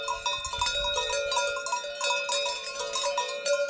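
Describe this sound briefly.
Many Alpine cowbells worn by a herd of cows clanking continuously, their ringing tones at several pitches overlapping.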